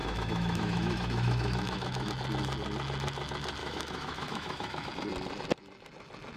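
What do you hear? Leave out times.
Märklin 4122/11 vertical live steam engine running, its cylinder and flywheel giving a fast, steady clatter of beats.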